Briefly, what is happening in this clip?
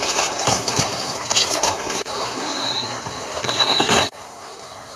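Lemon halves being juiced by hand on a plastic juicer: faint, irregular crackling and small clicks.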